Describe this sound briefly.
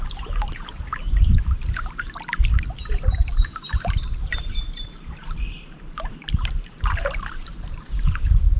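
Small lake waves lapping and splashing against shoreline rocks in an irregular rhythm.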